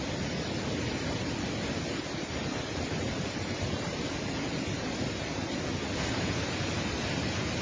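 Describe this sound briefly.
Augrabies Falls on the flooded Orange River: a massive volume of water pouring over the falls into the gorge, a steady, dense rushing noise.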